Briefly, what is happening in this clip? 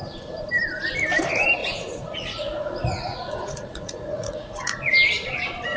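Birds chirping and twittering in short, wavering calls, over many sharp clicks of crows' beaks pecking grain off a concrete floor.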